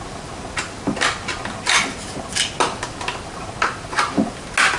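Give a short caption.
Irregular metal clicks, knocks and clatters of a Dell Optiplex 3010 SFF's sheet-metal drive caddy and slim DVD drive being handled and pulled out of the case, coming in clusters.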